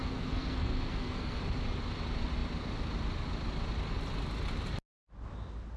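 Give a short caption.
A train passing close by.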